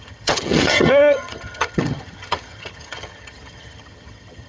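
A single shot from an AK-pattern rifle about half a second in, followed a moment later by the ringing of a steel target hit downrange, the delay being the time the sound takes to travel back from the plate. A few light knocks follow.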